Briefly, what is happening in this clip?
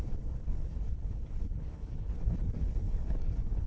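Loud, steady wind buffeting over the microphone of a motorcycle at cruising speed, with the Kawasaki Ninja 250's parallel-twin engine humming at a constant pitch underneath.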